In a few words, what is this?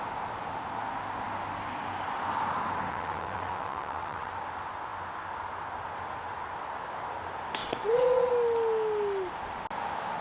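disc golf basket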